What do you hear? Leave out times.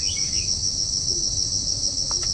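A loud, steady, high-pitched insect chorus shrilling in a fast pulse.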